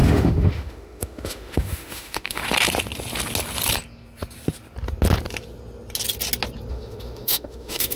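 Handling and rummaging noise: a loud knock just after the start, scraping and rustling a couple of seconds in, then scattered sharp clicks.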